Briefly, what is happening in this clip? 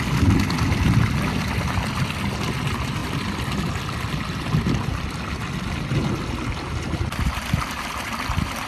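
Steady rush of flowing water.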